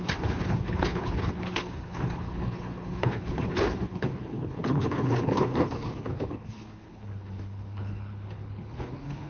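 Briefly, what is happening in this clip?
McNeilus rear-loader garbage truck's engine running steadily while carts and trash clank and thud into the hopper.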